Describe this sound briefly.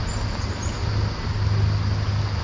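Outdoor ambience beside a canal: a steady high insect drone over a low steady rumble.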